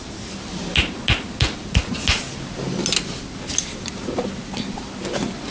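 Five sharp finger snaps, about three a second, followed by softer rustling and light clicks.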